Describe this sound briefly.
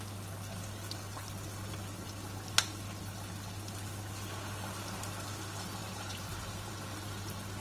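Sambal chili paste sizzling and bubbling in a frying pan, a steady hiss over a low steady hum, with a few sharp clicks from handling.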